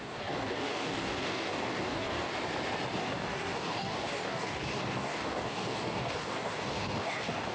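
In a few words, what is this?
freight train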